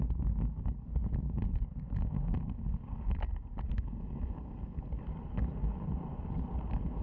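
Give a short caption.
Garden-scale model train rolling along the track, heard from a wagon: a steady rumble with many sharp clicks of the wheels over rail joints.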